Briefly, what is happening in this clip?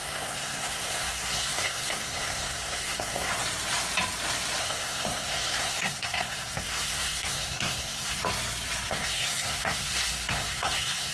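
Chicken pieces and garlic sizzling steadily in a nonstick frying pan while being stirred with a wooden spatula, with scattered clicks and scrapes of the spatula against the pan.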